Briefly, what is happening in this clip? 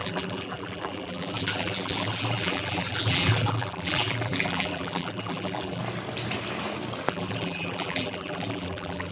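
Chicken curry bubbling and sizzling in a metal pan while a spatula stirs it, scraping the pan, with a few sharp knocks of the spatula against the metal.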